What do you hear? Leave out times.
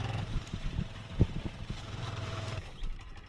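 Arctic Cat ATV engine running at a steady speed while towing a loaded sled.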